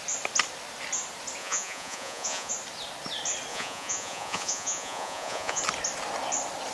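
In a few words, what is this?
animal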